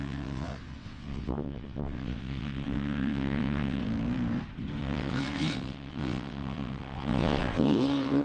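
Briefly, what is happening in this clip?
Enduro motorcycle engine revving hard and easing off again and again as it is ridden.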